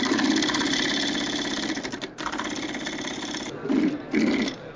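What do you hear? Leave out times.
Union Special 80200Z double-needle, bottom-feed chainstitch sewing machine with a heavy-duty puller, stitching thick geotextile fabric at a fast, even rhythm.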